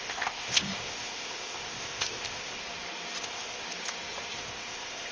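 Scattered light clicks and taps of hands handling small parts and tools at a bare engine block, the sharpest about a second in, over a steady background hiss.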